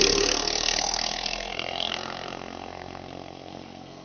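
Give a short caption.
Coleman minibike's small single-cylinder engine with a billet Slipstream flywheel, running at high speed.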